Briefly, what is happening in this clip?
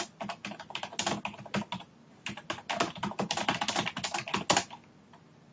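Typing on a computer keyboard.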